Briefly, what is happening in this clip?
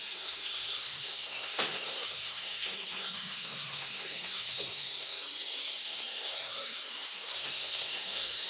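Single-lever mixer tap running a steady stream of water into a ceramic washbasin and down its drain.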